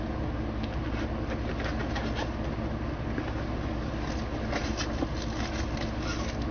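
Window air conditioner running with a steady low hum, under light rustling and scraping as a fabric cooler bag and its straps are handled.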